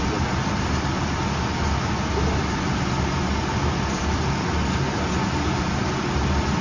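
Steady low rumble of airflow and engines inside a Boeing 777 flight deck on final approach, with the landing gear down.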